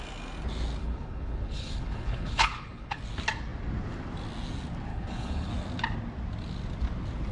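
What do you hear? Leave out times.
Steady rumble of road traffic and wind, with a few sharp knocks and clicks from a trials bike hopping on a brick planter wall.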